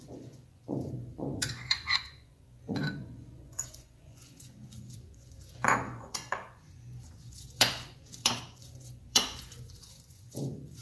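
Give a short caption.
Metal spoon clinking and scraping against a glass bowl while mashed boiled potato and thick green vegetable paste are mixed: irregular sharp taps, about a dozen, with duller soft knocks in between.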